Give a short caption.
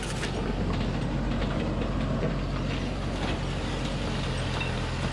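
Thaco Forland light truck's diesel engine running hard and steadily as the truck pulls up a steep rocky track, with scattered rattles and knocks from the truck body and stones under the tyres.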